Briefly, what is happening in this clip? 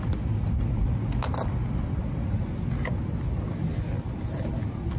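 Scattered small clicks, taps and rattles of hands handling diecast scale-model garbage trucks and their toy trash carts, over a low steady background rumble.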